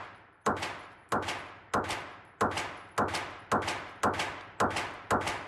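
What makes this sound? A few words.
pistol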